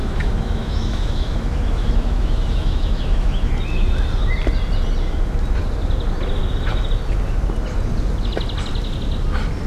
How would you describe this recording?
short walk over the cemetery of Esch-sur-Alzette, (Sony PCM D50, Primo EM172)